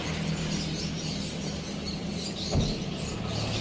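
A car door shuts with a single dull thump about three seconds in, over a steady low hum and high insect chirping.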